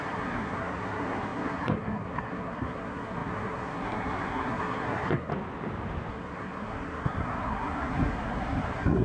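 Aerial fireworks shells bursting: a single sharp bang about one and a half seconds in and another about four and a half seconds in, then a quick cluster of bangs near the end, over a steady rushing background noise.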